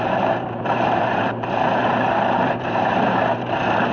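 Turning tool cutting the foot of a spinning spalted maple dish on a 1981 Delta 12-inch wood lathe: a rough, steady cutting noise that breaks off briefly about once a second as the tool is lifted and set back, over the lathe motor's steady hum.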